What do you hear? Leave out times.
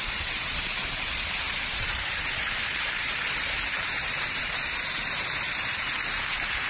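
Ornamental garden fountain jets falling into a shallow pool: a steady, rain-like splashing hiss.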